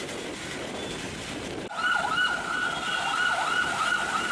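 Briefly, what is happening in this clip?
Dense city street traffic noise at night.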